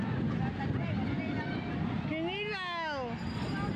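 People talking in the background over a loud, steady low rumble, with one voice calling out a long drawn-out note that rises and then falls about two and a half seconds in.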